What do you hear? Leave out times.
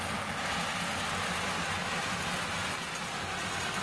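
Claas Lexion 760 TT combine harvester working under load, picking and threshing maize through its 9-row Geringhoff corn header: a steady, dense engine and machinery drone with a steady whine over it.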